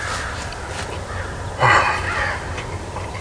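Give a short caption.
Outdoor bird calls.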